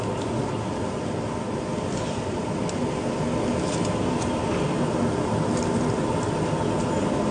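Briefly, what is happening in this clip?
Steady outdoor background noise: a low, even hum with a thin steady tone, faint low tones that come and go, and a few faint ticks.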